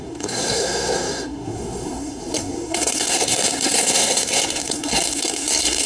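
Electric arc welding crackling and sputtering in two runs, a short one about a second in and a longer, denser one from about three seconds in, with a sharp click between them and a steady hum underneath.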